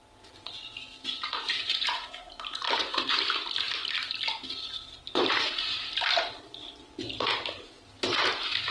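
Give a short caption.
Hands crumbling wet charcoal into a basin of water and swishing it about: irregular splashing and sloshing in uneven surges, with the odd sharp click as pieces drop in. Busiest and loudest in the later half.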